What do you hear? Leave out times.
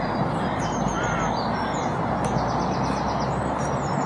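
Wild birds calling: small birds chirping and trilling high, with a couple of lower, gliding calls, over steady outdoor background noise.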